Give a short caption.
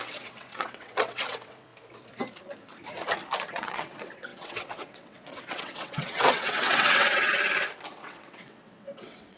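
Melco 16-needle embroidery machine stitching steadily.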